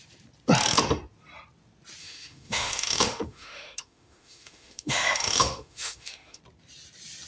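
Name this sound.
ratchet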